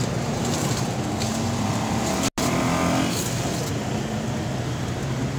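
Steady engine drone with road traffic going by. The sound breaks off for an instant about halfway through.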